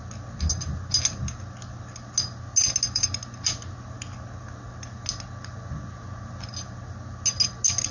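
Pieces of a small metal puzzle clicking and clinking against each other as they are twisted in the hands. The clicks come in scattered clusters, each with a short metallic ring, loudest about two and a half seconds in and again near the end.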